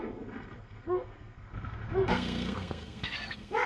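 A dog barking several times at a moving motorcycle, with the motorcycle's engine running underneath and growing louder from about two seconds in.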